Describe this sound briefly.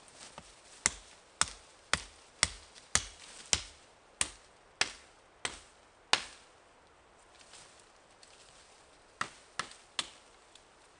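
A blade chopping through a thin sapling at its base.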